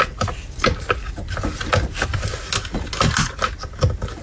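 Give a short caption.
Light, irregular clicks and taps of hard plastic as a battery and its black plastic cover are pressed into place in a Harman Kardon Onyx Studio speaker's plastic base by gloved hands.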